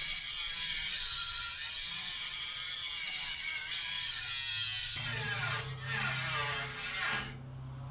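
Angle grinder with a cut-off wheel cutting through the rim of a steel drum: a loud, high whine whose pitch wavers as the wheel loads and eases. The whine drops away briefly about seven seconds in and then picks up again.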